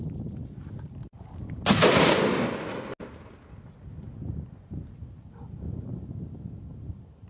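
A single scoped hunting-rifle shot fired at wild boar, sharp and loud, about one and a half seconds in. Its echo dies away over about a second. A low rumble of background noise runs under the rest.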